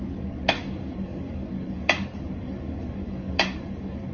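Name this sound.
metronome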